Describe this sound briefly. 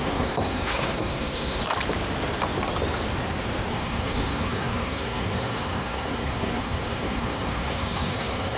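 Steady, high-pitched insect chorus droning without a break.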